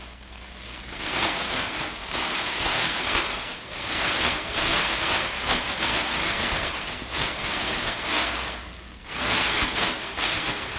Sound effects > Objects / House appliances
Tweaking many plastic bags. Recorded with Zoom H2.